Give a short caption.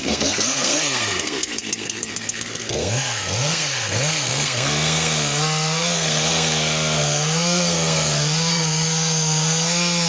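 Makita 7300P two-stroke chainsaw fitted with a Stihl RS 1.6 mm chain cutting through a large beech log.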